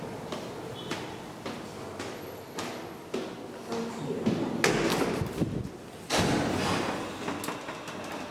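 Elevator doors being opened and closed at the landing: a run of clicks and clunks, with two louder thuds about four and a half and six seconds in.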